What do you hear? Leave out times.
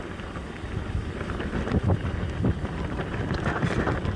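Mountain bike riding fast downhill on a dirt trail: wind rushing over the action camera's microphone, with tyres rolling over rough ground and the bike knocking and rattling over bumps.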